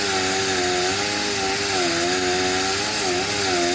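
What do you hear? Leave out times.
Pneumatic right-angle grinder with a buffing disc grinding sheet-metal paint: a steady whine over a hiss of air. The pitch wavers and dips as the disc bogs under load, kept at low speed to avoid heat buildup and warping the panel.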